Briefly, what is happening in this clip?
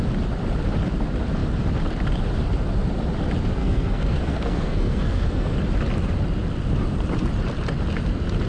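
Wind rushing over an action camera's microphone as a mountain bike rolls fast down a grassy moorland trail, a steady low rumble.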